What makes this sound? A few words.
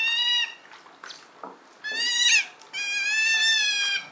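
sea otter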